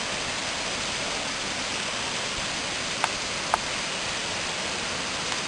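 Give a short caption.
Steady rush of a small stream running among boulders.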